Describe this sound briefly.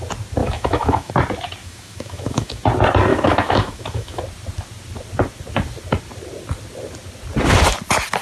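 Close handling noise: irregular rustling, crinkling and small clicks.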